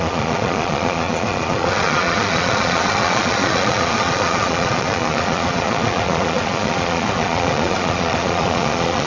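Steady mechanical running noise with a dense, fast rattle underneath and a few steady tones; it turns brighter and hissier about one and a half seconds in.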